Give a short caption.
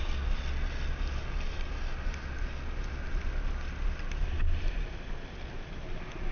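Wind rumbling steadily on the microphone during a ride up a detachable quad chairlift, with a few faint clicks.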